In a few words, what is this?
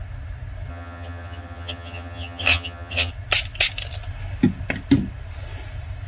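clicks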